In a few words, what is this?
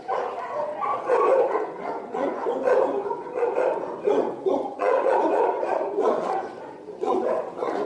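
dog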